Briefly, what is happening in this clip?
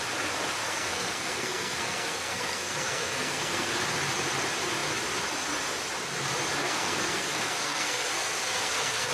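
Hornby OO gauge APT model train running on the layout with its ringfield motor freshly serviced: a steady, even whirr of motor and wheels on track.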